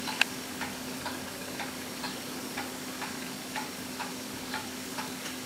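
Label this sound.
clock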